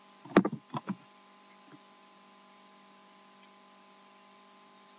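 A steady electrical hum made of several even tones, the mains hum picked up by the recording setup. About half a second in, a brief voice sound of a syllable or two.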